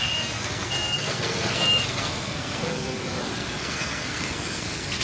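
A vehicle's reversing alarm beeps, a run of short, high, even beeps about two-thirds of a second apart that stops about two seconds in, over a steady background of street noise.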